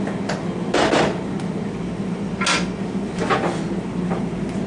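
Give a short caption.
Wooden spatula knocking against a frying pan on a gas stove.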